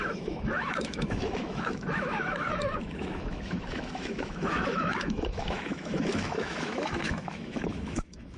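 Water washing against the rocks of a jetty, with scattered clicks and knocks from movement over the rocks; the sharpest knock comes near the end.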